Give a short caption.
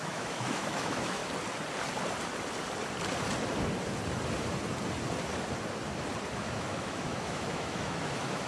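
Ocean surf.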